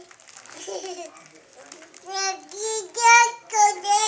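A toddler girl's high-pitched, singsong vocalizing without clear words: a few drawn-out syllables in the second half, the loudest near the end.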